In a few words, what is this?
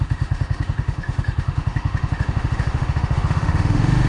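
motorcycle engine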